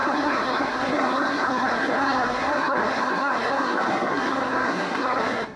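Propane shrink-wrap heat gun running with a steady rushing noise as it shrinks the plastic wrap, cutting off near the end.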